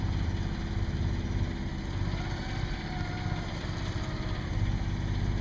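Sailboat's auxiliary engine idling steadily, with an even low hum.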